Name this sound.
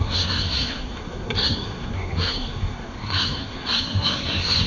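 bird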